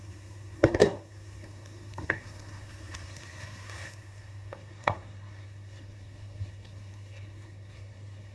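Chicken breast mince and chopped red onion sizzling in a frying pan, with a clatter about half a second in as the glass lid is lifted off. A wooden spatula then stirs the mince, knocking against the pan every second or two.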